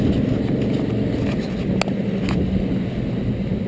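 Evinrude 135 H.O. E-TEC two-stroke outboard running steadily under way, with water rushing along the hull. A sharp click comes about two seconds in, and a fainter one half a second later.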